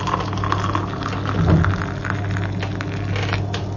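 Water poured into a porcelain mug onto coffee powder, splashing and trickling irregularly as the mug fills and the coffee foams.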